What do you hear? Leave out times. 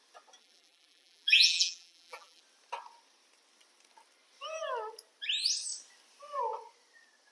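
Young macaques calling.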